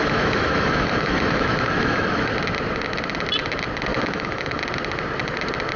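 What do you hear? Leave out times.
Moving vehicle's engine hum with wind and road noise rushing over the microphone while riding along a road.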